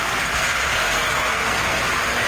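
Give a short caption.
Model trains running on sectional track laid on a wooden floor: a steady whirring rattle of the locomotive motors and the wheels on the rails.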